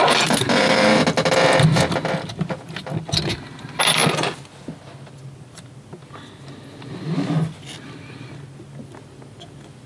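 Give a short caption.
A brass padlock and steel lock picks being handled: faint ticks of picking.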